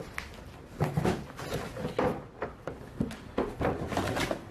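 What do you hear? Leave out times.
Cardboard packaging being torn and worked open by hand: irregular rustling, scraping and crackling, with sharper knocks and rips.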